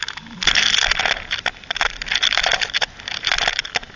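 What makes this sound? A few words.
underwater crackling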